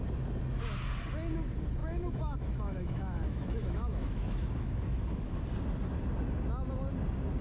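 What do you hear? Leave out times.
Freight train cars rolling past close by: a steady rumble and clatter of steel wheels on the rails. Brief wavering wheel squeals come through now and then.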